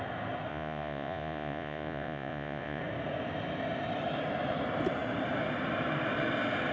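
Harrier jump jet's Rolls-Royce Pegasus turbofan holding the aircraft in a hover: a steady jet noise that grows slowly louder.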